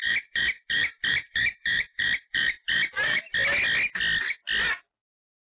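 Swamphen (mandar biru) calls: a loud, rapid series of short harsh notes, about three a second, that stops about four and a half seconds in. It is the breeding-season call played as a lure to draw swamphens in.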